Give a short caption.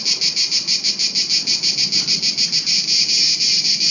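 A chorus of singing insects.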